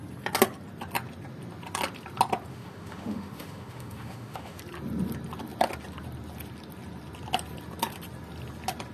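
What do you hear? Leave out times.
German Shepherd chewing raw chicken feet, bones crunching in sharp, irregular cracks.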